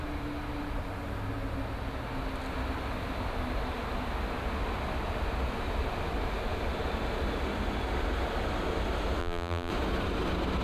rudolstadt, station, regional train
At the station. A regional train destination Grossheringen arrives, stops with a nice pneumatic air pressure sound and departs again.
soundmap d - topographic field recordings and social ambiences
Rudolstadt, Germany, 6 October 2011, 16:42